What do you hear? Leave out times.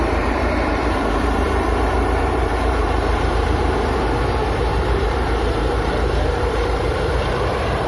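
Light helicopter with a ducted tail rotor flying low overhead on its approach to land: a loud, steady turbine and rotor sound with a fast, even thud of the blades.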